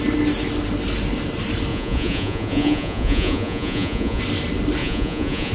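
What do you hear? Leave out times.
Machinery running.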